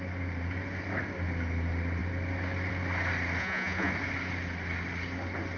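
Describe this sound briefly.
Caterpillar excavator's diesel engine running steadily as its demolition grab breaks up a brick and concrete building.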